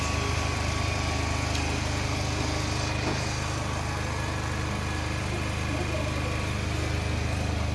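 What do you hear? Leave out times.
Portable petrol generator running steadily, a constant engine hum with no change in speed.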